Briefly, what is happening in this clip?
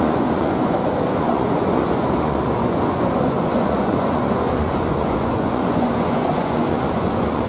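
MTR Light Rail car rolling close past on its track, a steady rumble of wheels on rails with a low hum.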